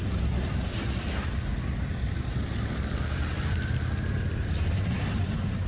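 An engine idling steadily with a low rumble, mixed with wind buffeting the microphone.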